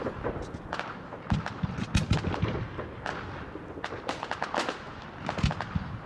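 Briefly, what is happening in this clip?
Consumer firework batteries (cakes) firing: a dense string of bangs and crackling bursts.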